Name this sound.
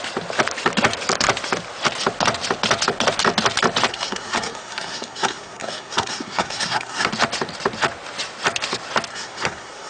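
flip-flops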